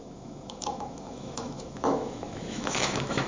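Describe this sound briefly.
Plastic Lego bricks being handled and pressed together: irregular clicks, snaps and light knocks of the pieces against each other and the tabletop.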